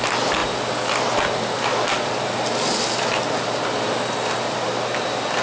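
Miele S6 canister vacuum cleaner running steadily, its floor head going over carpet, with a quick run of sharp ticks and rattles as shredded paper strips are sucked up the wand; the ticks thin out after about three and a half seconds.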